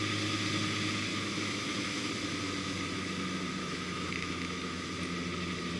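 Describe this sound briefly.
Vehicle engine running steadily at cruising speed, heard from on board.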